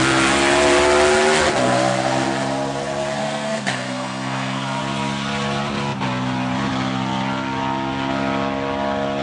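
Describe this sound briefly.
Harley-Davidson V-Rod Destroyer drag bike's V-twin idling at the starting line.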